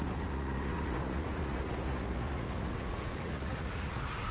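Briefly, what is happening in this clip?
Racing kart engine running hard on track, its pitch rising and falling with the corners, under heavy wind noise on the microphone.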